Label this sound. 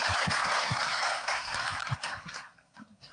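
applause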